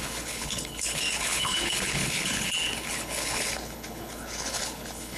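Light clinks and taps of painting supplies being handled, several in the first three seconds, a couple with a short ringing note, then fainter.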